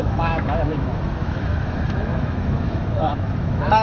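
Steady low rumble of city street traffic, with a few short words of a man's voice at the start and shortly before the end.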